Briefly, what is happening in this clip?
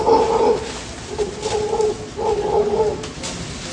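Mantled howler monkey calling in the trees: three short, low moaning calls.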